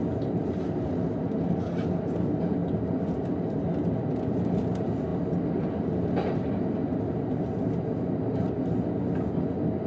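JR East E231 series electric train running at speed, heard from inside its Green car: a steady rumble of wheels on rail with an occasional faint click, one a little sharper about two-thirds of the way through.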